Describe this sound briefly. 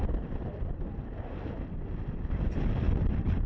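Strong wind buffeting the microphone: a steady low rumble.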